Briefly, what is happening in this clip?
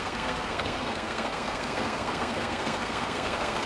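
Narrow-gauge steam locomotive working a train of clay wagons, its running and the wagons' rattle growing steadily louder as it approaches.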